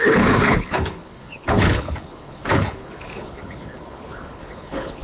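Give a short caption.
Zebra calling: a few short, harsh calls.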